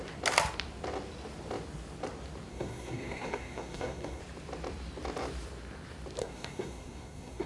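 Bare-footed dancers moving on a stage floor: scattered light knocks, slaps and rustles of hands, feet, bodies and clothing against the boards, the loudest a sharp knock just under half a second in, over a low room hum.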